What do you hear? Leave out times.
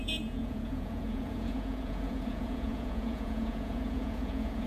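Truck-mounted crane's engine running steadily.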